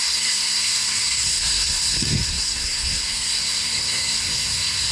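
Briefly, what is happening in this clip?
Steady, loud hiss of rushing air that starts suddenly and holds without a break.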